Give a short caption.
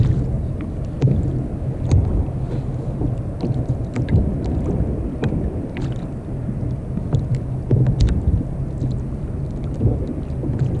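Water sloshing against a sit-on-top kayak hull over a steady low hum, with wind on the microphone. Many small sharp clicks and knocks come from hands working a hook and bait close by.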